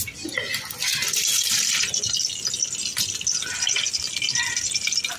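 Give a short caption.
Wood fire crackling and popping in a clay mud stove, with thin dry sticks being snapped and pushed in, and birds chirping in the background.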